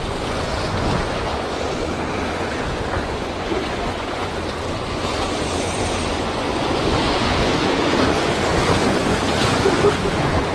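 Small waves washing and foaming against jetty boulders, a steady surf wash that swells louder in the second half, with wind on the microphone.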